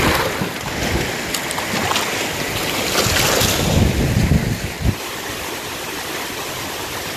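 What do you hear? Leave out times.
Strong gusty wind, around 30 miles an hour, buffeting the microphone over choppy lake water.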